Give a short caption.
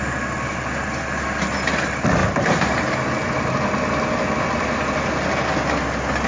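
Automated side-loader garbage truck running while its hydraulic arm lifts a wheeled cart and empties it, with several clanks and knocks from the cart and arm.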